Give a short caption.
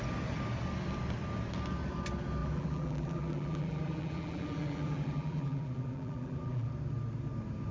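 Cabin noise inside a jet airliner rolling along the runway after touchdown: a steady low rumble of wheels and engines with a thin steady whine over it, and a few light clicks.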